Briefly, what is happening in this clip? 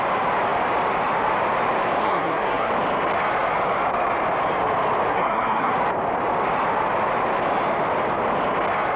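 A large convention-hall crowd cheering and applauding in one dense, continuous wall of noise that starts suddenly and stays level: an ovation greeting the acceptance of the presidential nomination.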